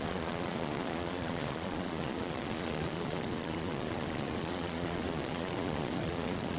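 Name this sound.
ocean waves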